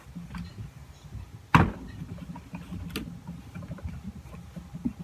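Small knocks and handling noises of objects being moved about on a desk, with one sharp knock a little under two seconds in and a lighter click about a second later.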